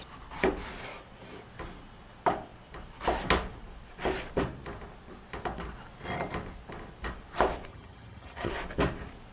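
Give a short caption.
Kitchen food preparation.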